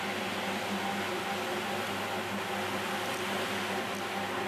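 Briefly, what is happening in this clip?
Double-brush carpet washing machine running: a steady motor hum with an even whirring noise that does not change.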